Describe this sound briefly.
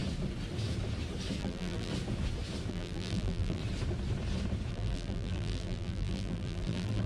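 Cab sound of the 1910 SJ E2 steam locomotive under way.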